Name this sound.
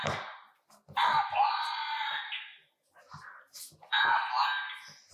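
squeaky toy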